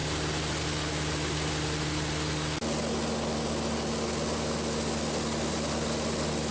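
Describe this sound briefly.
Maule MX-7's piston engine and propeller running steadily at cruise, heard inside the cockpit as a constant drone with rushing air.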